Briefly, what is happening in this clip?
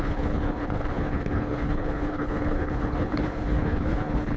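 Hero Xtreme 125R's single-cylinder 125 cc engine held flat out at top speed, a steady high engine note that neither rises nor falls, over heavy wind rumble on the helmet or bike-mounted microphone.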